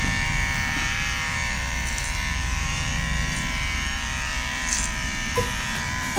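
Becko cordless low-noise pet hair clippers running with a steady electric buzz as the blade trims a dog's belly fur.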